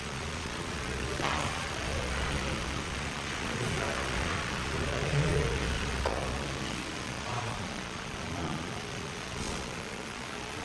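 Steady hiss of rain, with indistinct voices of people talking in the background.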